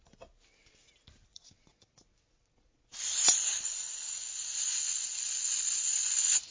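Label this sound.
butane can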